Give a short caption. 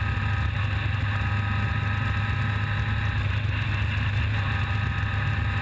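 A vehicle's engine running steadily while under way, with road noise. A higher whine over the low drone shifts pitch a couple of times.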